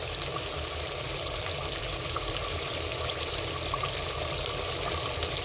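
Tomato sauce simmering in a stainless steel pot: a steady bubbling hiss with scattered faint pops.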